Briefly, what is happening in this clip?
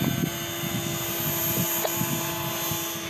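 Radio-controlled model aircraft flying overhead, its motor a steady, even drone at a distance, with soft low thumps scattered through it.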